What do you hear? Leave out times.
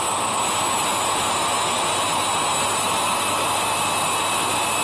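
Stone bridge saw's large circular diamond blade cutting through a marble block under a water spray: a steady, loud grinding whine with thin high tones over it.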